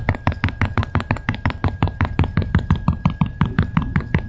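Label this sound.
stylus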